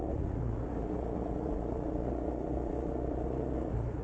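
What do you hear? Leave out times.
Honda Winner 150 motorcycle's single-cylinder engine running steadily under way, over a constant low road and wind rumble.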